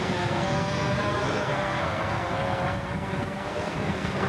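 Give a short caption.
Engines of several classic Mini rallycross cars running hard together, their pitch rising and falling as the drivers rev and lift through a tight corner.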